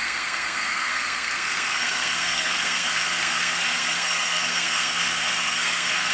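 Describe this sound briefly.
Bosch food processor's motor driving the whisk attachment, beating eggs.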